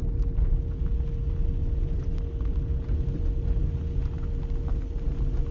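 Loud, steady low rumble with a faint constant hum over it.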